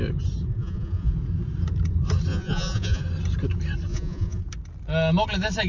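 Steady low rumble of a car heard from inside its cabin, with a few faint clicks. A man's voice starts near the end.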